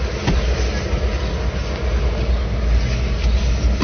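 Steady low rumble inside a car's cabin, with a soft knock about half a second in and a sharper, louder knock near the end.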